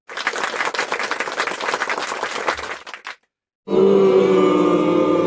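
Applause for about three seconds, stopping abruptly. After a short gap, a large concert crowd singing together.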